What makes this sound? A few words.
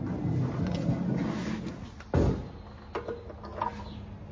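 metal parts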